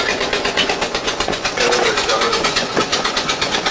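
A car engine idling with a fast, even pulse. Faint voices can be heard about halfway through.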